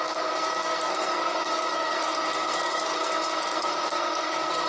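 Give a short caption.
Wheeler-Rex 6590 gear-driven pipe threading machine running steadily while its die head cuts a thread on the pipe, with a constant gear whine over the machine's mechanical clatter.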